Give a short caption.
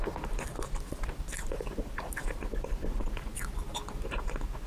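Close-miked mouth sounds of someone eating soft mousse cake from a spoon: wet chewing and lip smacks in many small, irregular clicks, with no pauses longer than a moment.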